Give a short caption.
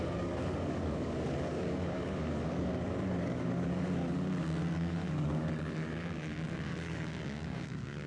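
Racing ATV engines running and revving as quads go around a dirt track, the engine pitch rising and falling.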